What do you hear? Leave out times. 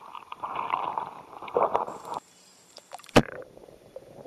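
Muffled water gurgling and sloshing heard through an action camera held under water while fish are released by hand. The sound changes abruptly several times, with a couple of sharp knocks.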